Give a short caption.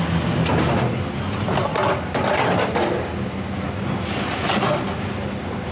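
Scrap metal being unloaded by hand from a ute tray: irregular clanks and knocks as pieces are pulled out and tossed onto the ground.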